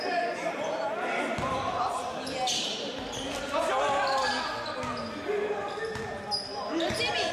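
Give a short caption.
Basketball being dribbled on a hard gym floor during play, with players calling out to each other, all echoing in a large sports hall.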